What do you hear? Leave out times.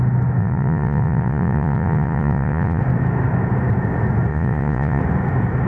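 Four turboprop engines of a C-130 Hercules at takeoff power on the runway: a loud, steady propeller drone with a strong low hum.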